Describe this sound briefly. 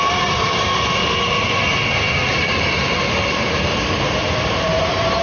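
Red two-unit Bombardier Talent 2 electric multiple unit running along the station platform. The electric traction drives whine in several tones that drift slowly in pitch over a steady rumble of wheels on rail, growing louder as the train comes alongside.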